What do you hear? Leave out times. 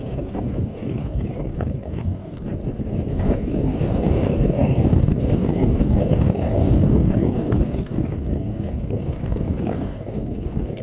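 Wind rushing over a helmet-camera microphone, mixed with a mountain bike's tyres rolling over dry dirt and rock and the bike rattling over bumps on a downhill run.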